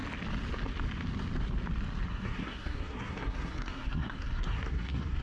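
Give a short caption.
Wind buffeting the mountain bike's camera microphone over the rolling crunch of knobby tyres on rocky, gravelly singletrack, with scattered sharp clicks and rattles as the bike hits stones.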